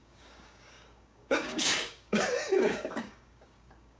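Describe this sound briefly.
A man sneezing, set off by pepper he has sniffed: a faint intake of breath.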